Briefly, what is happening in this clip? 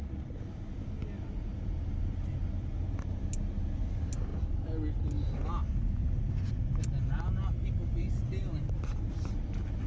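Steady low rumble of a Chevrolet on the move, heard inside its cab: engine and road noise.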